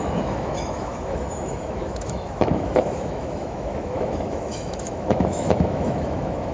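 Aerial firework shells bursting with sharp bangs: one just after the start, two around two and a half seconds in, and a quick cluster of three near six seconds, over steady background noise.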